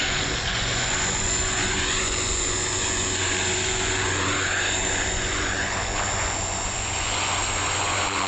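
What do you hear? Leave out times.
Electric HK450 RC helicopter's motor and rotor running with a steady hum and a high whine.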